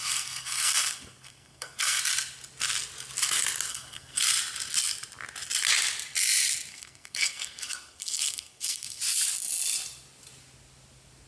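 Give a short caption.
Small beads shaken and poured from a little metal tin onto slime: a run of short rattling bursts.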